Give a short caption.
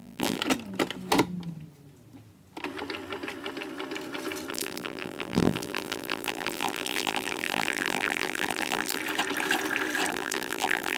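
Keurig 2.0 single-serve brewer.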